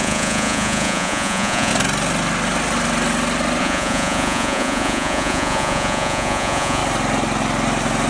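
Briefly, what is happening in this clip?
Mini tractor engine running steadily under load while the tractor and its trailer drive through shallow floodwater, with the wheels churning and splashing the water.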